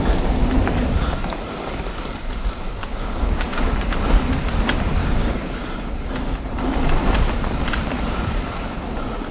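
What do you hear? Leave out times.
Mountain bike running fast down a dirt forest trail: a continuous rumble of tyres on dirt, with scattered clicks and knocks as the bike rattles over bumps.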